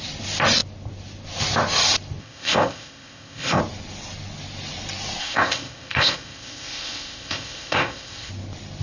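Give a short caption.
Kitchen knife chopping baby marrow and potatoes on a wooden cutting board.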